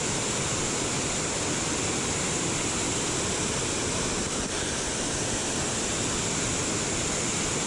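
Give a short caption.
Small waterfall pouring over a rock ledge into a pool: a steady, unbroken rush of water.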